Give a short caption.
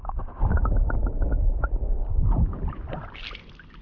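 Shallow lake water splashing and sloshing around hands releasing a small pike at the shore, close to the camera.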